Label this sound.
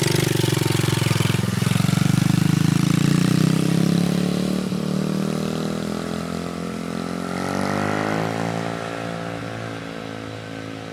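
dirt bike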